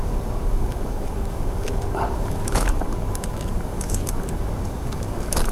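A few short metallic clicks and crackles, as from carabiners and climbing hardware knocking together and the rope shifting, over a steady low rumble.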